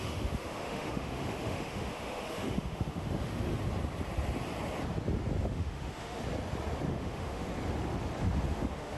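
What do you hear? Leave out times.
Sea waves breaking and washing over a rocky shore, with wind buffeting the microphone in rumbling gusts.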